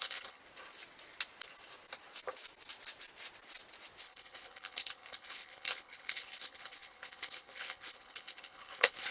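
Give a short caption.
Scissors snipping through silver foil glued to cardboard, with many quick, irregular snips and light crinkling of the foil.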